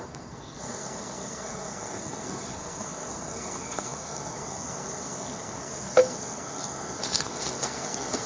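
Coleman 533 dual-fuel camp stove burner hissing steadily once lit, starting suddenly about half a second in. A sharp metal clink comes about five and a half seconds in, with a few lighter clinks near the end as the kettle and cookware are handled.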